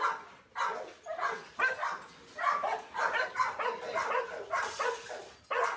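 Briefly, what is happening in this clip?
Several kennelled dogs barking and yelping over and over at feeding time.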